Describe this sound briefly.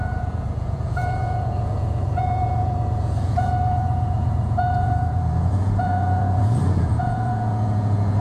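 1989 Ford F-150's 5.0 L (302) V8 idling, heard from inside the cab, its exhaust running without catalytic converters through a Thrush glasspack.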